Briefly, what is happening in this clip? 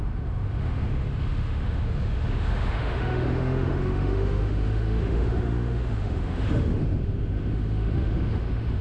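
Motorcycle engine running under way, with wind rushing over the microphone.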